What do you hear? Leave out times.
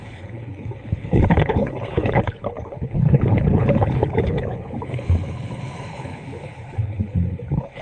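Scuba diver breathing through a regulator underwater: a short hiss on each inhale.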